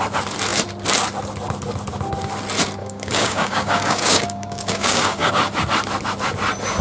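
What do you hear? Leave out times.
Japanese baren rubbing rapidly back and forth over paper laid on an inked end-grain wood-engraving block, hand-printing the impression.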